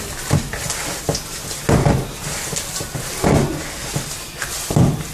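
A hand squeezing and pressing a mashed potato and tuna mixture in a plastic bowl: a series of soft squishes and thumps at irregular intervals, roughly one a second.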